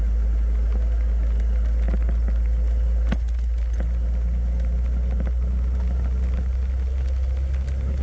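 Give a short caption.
Four-wheel drive travelling along a soft red sand track: a loud, steady low rumble of the moving vehicle, with a few sharp clicks and knocks from the rough track.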